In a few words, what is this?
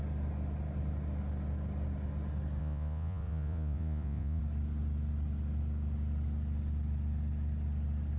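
airplane engine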